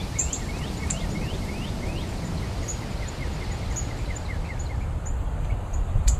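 Outdoor ambience with a small bird singing a fast series of short upward chirps that later slows and softens, other high chirps, and a low background rumble. A single sharp click comes near the end.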